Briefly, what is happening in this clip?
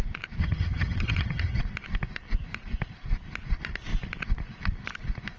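Running footsteps on a forest floor of moss, needles and twigs, picked up by a chest-mounted camera.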